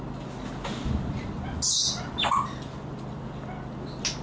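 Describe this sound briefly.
Parrots squawking.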